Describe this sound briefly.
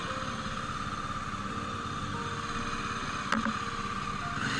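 Jawa motorcycle's single-cylinder engine idling steadily.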